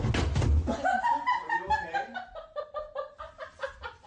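Thuds of a person falling against a door frame and onto the floor, followed by a burst of high-pitched laughter in quick pulses, about four a second, fading near the end.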